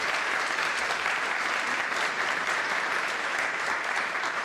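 Audience and performers applauding: steady, dense clapping that holds at one level.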